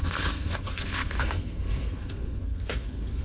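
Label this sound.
paper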